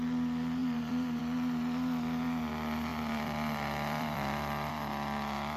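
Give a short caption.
Diesel pickup truck engine at full throttle under heavy load, pulling a weight-transfer sled, with its engine note held steady.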